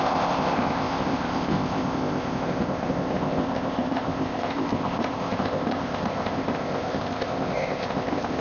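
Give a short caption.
The diesel engine of a 1997 John Deere 7610 tractor idling steadily.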